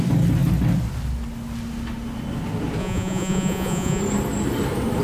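Two clicks of the hall call button being pressed, then the 1980s KONE hydraulic elevator answering the call: a low rumble about half a second in, followed by a steady mechanical hum with a faint high whine as the landing doors open.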